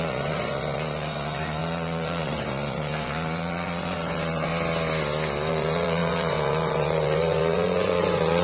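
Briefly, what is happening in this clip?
Backpack brush cutter engine running at cutting speed as it mows grass, its note wavering with the load.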